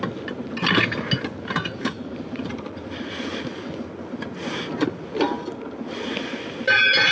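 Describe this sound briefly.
Water poured from a bottle into a stainless steel Stanley camp pot sitting on a propane camp stove, with scattered clinks and knocks of the metal pot against the stove.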